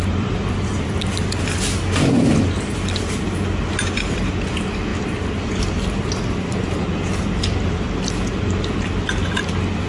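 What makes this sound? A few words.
room tone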